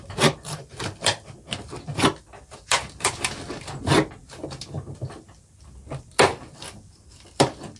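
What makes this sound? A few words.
wooden sticks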